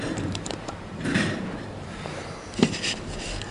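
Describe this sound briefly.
Handling noise.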